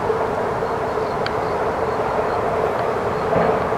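Outdoor ambience of insects: a steady hum with faint, short, high chirps repeating throughout.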